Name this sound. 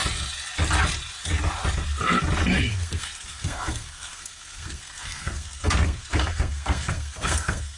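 frying pan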